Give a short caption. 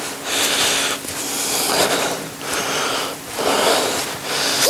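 A person breathing hard and out of breath after climbing a steep hill.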